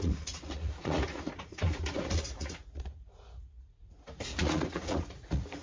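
Knocks and rattles of a plastic tub full of loose chainsaw parts being lifted and carried, mixed with rustling. There is a dense run of knocks at first, a short lull, then another cluster about four and a half seconds in.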